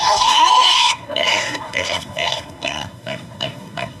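Black piglet squealing as it is held by a hind leg: one loud squeal that rises and then holds steady for about a second, then a quick run of shorter, quieter squeals, two or three a second.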